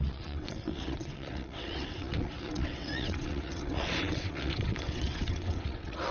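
Bicycle rolling over rough, cracked asphalt: a steady low tyre rumble with scattered rattles and knocks, and wind rushing over the phone microphone.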